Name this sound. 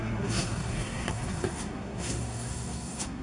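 spray paint can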